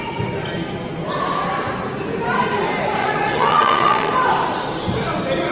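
Basketball arena ambience: voices from the crowd and benches carry through the hall, with a basketball bouncing on the hardwood court and a few faint knocks.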